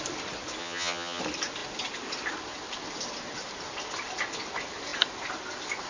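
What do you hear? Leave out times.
Water drops falling irregularly after a light rain shower: scattered drips and raindrops ticking onto leaves and garden surfaces.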